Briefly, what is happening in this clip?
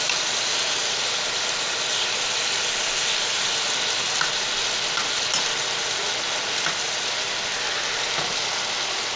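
Bluefish fillets sizzling in hot oil in a nonstick frying pan.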